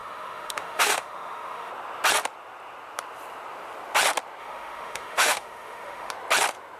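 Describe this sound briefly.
A&K Masada ACR airsoft electric rifle firing 0.20 g BBs with a sharp clack per shot.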